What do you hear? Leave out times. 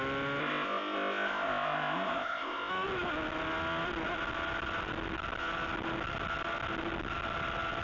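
Sport motorcycle engine at high revs, heard from onboard on a race track.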